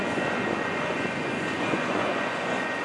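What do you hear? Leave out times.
Canadian Pacific double-stack intermodal train's container well cars rolling steadily past, steel wheels on rail with a steady high-pitched squeal and a few sharp clanks.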